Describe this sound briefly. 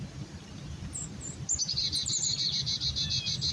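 Songbirds singing.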